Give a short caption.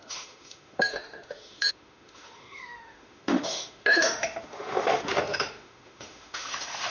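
A ceramic mug and kitchenware knocking and clinking on a granite countertop and a coffee machine's drip grate while coffee is made, a string of sharp clatters with short busier stretches of handling.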